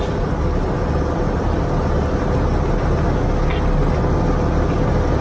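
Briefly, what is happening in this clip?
Off-road vehicle engine running at low speed as it crawls along a rutted dirt trail: a steady low rumble with a faint steady whine and a couple of light knocks.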